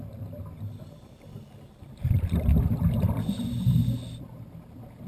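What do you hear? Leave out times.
Scuba diver's breathing heard underwater through the regulator: two long bubbling rumbles of exhaled air.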